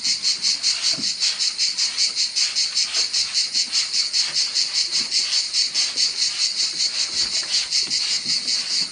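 Insects chirping in a fast, even pulse of several chirps a second, high-pitched and steady.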